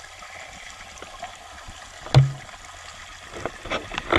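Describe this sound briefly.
Waterfall water churning into a stream, heard with the microphone underwater: a steady muffled rush, with a few sharp knocks.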